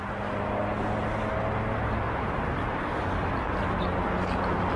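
Low steady rumble of vehicles, growing slowly louder, with a faint hum and a few light ticks over it.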